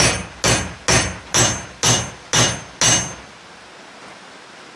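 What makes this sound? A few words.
hatchet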